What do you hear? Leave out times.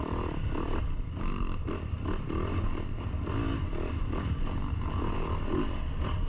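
Dirt bike engine running on a trail ride, its pitch rising and falling as the throttle opens and closes.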